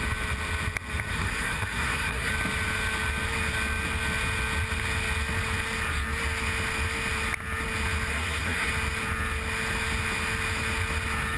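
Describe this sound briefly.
Two-stroke racing outboard on an A-Stock hydroplane running flat out, with rushing wind and water. Its pitch holds steady.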